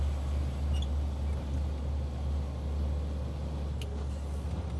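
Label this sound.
truck engine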